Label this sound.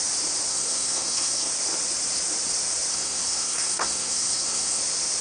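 sink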